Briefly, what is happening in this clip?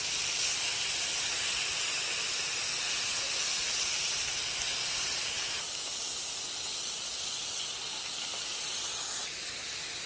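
Smoked bacon strips and beef burger patties sizzling in hot oil in a frying pan over high heat.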